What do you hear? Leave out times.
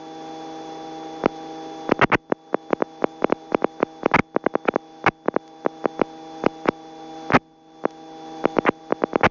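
Helicopter headset intercom feed: a steady hum of several tones, broken by irregular sharp clicks and crackles that come in clusters.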